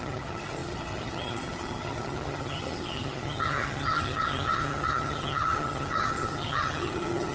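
A bird calling in a quick run of about nine calls, roughly three a second, from about halfway through, with fainter small-bird chirps throughout.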